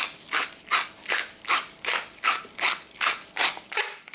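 Wooden pepper mill grinding black peppercorns, twisted back and forth in a steady rhythm of about two to three grinding strokes a second.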